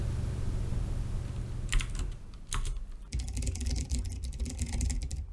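Computer keyboard typing: a few keystrokes about one and a half seconds in, then a quick run of keystrokes, over a low background hum.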